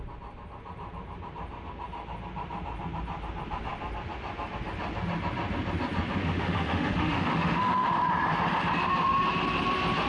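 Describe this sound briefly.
OO gauge model train running on the track.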